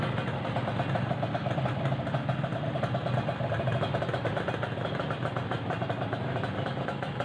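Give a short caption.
Two two-stroke motorcycle engines, a Yamaha RX King and a Kawasaki Ninja 150, running steadily together at idle during a side-by-side fuel-consumption test, with the fast crackling rattle of two-stroke singles and twins.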